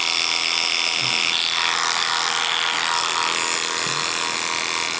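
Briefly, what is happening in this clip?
Rotary-motor hair clipper with a 1A blade running steadily as it clears short hair close to the scalp in short up-and-down strokes. Its buzz shifts in tone a few times as the blade works through the hair.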